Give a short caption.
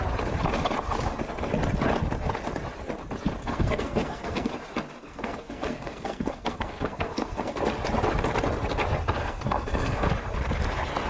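Mountain bike riding down a loose, rocky trail: tyres crunching over stones and the bike rattling, with frequent sharp knocks as it hits rocks.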